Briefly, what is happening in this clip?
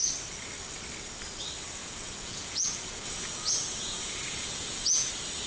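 Forest ambience: a steady high-pitched insect drone.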